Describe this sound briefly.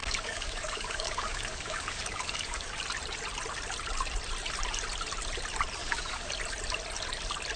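Babbling brook: stream water trickling steadily.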